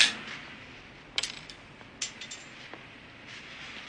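A beer can opened with a short hiss just after the start, followed by scattered light metallic clinks and taps.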